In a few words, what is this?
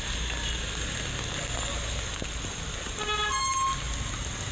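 motorcycle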